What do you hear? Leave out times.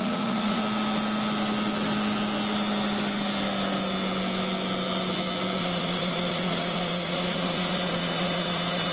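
Modified 15 hp Johnson two-stroke outboard with a dry-stacked exhaust running at speed, pushing a small jon boat.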